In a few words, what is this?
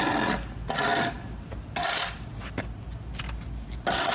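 shovel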